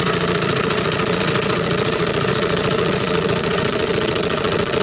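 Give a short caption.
Homemade belt-driven table jigsaw running steadily with no cut: its motor and pulley drive give a constant hum with a strong steady tone.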